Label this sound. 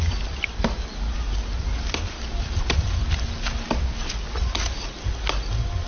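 knife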